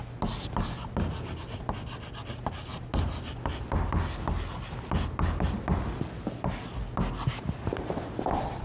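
Chalk writing on a blackboard: an irregular run of sharp taps and short scratchy strokes as a phrase is written out, stopping near the end.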